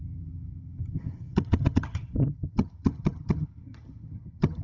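Paintball markers firing: a fast string of about five shots, then four shots about a quarter second apart, then three more near the end, over a low steady rumble that fades out partway through.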